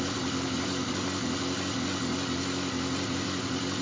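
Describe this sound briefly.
2016 BMW S1000R's 999 cc inline-four engine idling steadily, just started on its freshly refilled engine oil after an oil and filter change.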